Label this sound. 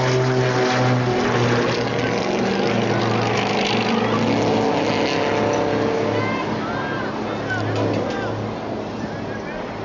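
starting pistol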